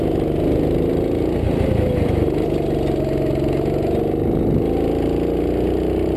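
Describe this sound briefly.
Go-kart engine running hard on board, its pitch dropping as the throttle is lifted for the corners and climbing again on acceleration, several times over.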